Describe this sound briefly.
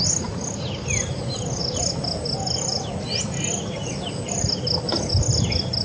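Outdoor insect chorus.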